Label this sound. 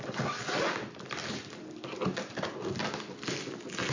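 packing tape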